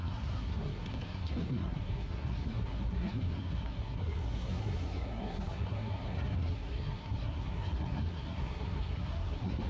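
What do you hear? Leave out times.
Electric commuter train running on the rails, heard from inside the driver's cab.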